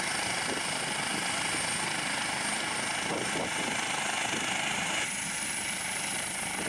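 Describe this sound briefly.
Airbus H145 twin-turbine helicopter lifting off and climbing away, its rotor and turbines running steadily under some wind on the microphone.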